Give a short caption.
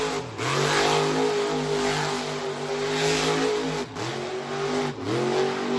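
Monster truck engines revving hard, their pitch repeatedly climbing and falling as the trucks are driven and spun in donuts.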